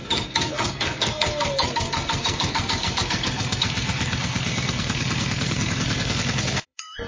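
Motorcycle engine sound starting and running, its even beat quickening as it revs, then cutting off suddenly about six and a half seconds in.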